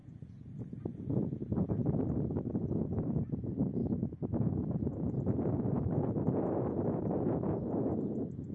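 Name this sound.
wind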